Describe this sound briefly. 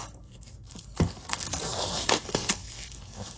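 Clear plastic shrink-wrap being torn and peeled off a cardboard board-game box, crinkling irregularly, with a couple of sharp clicks.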